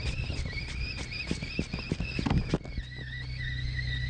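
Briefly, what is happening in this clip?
Spinning reel being cranked to retrieve a surf-casting line, its gears giving a thin whine with rapid fine clicks.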